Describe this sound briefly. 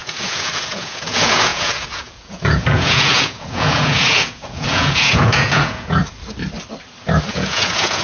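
Pigs grunting close by while dry feed is poured from a sack into a wooden bin. The grain rushes out in longer bursts.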